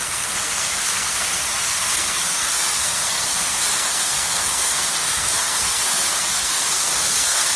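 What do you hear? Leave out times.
Several fountain jets spraying up and splashing back into a pool, a steady rushing patter of falling water.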